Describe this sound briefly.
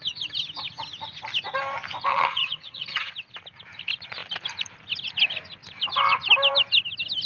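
A flock of young kampung (village) chickens peeping rapidly and continuously in high notes.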